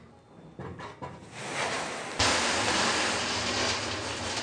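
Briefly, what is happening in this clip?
A sack of feed raw material is emptied into a factory intake hopper.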